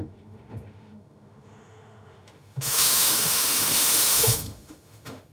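Kitchen tap running into a stainless steel sink for about a second and a half while hands are rinsed under it, starting and stopping abruptly. A few light clicks and knocks come before it.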